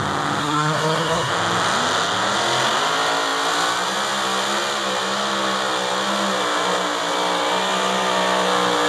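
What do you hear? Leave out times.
Supercharged engine of a super modified two-wheel-drive pulling truck at full throttle pulling the sled, its pitch climbing and wavering as the load and wheel speed change.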